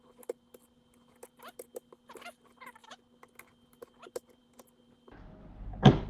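Kitchen knife slicing squid tubes on a ceramic plate: scattered sharp clicks and taps of the blade on the plate, with a few short squeaks about one and a half to two and a half seconds in. Near the end comes one louder knock.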